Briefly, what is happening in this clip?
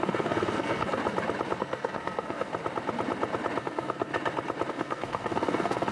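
Rail section car (speeder) engine running with a rapid, even firing beat as the car travels along the track.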